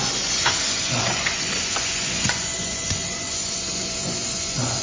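Dental contra-angle handpiece running, spinning its bur: a steady high hiss with faint steady whining tones above it.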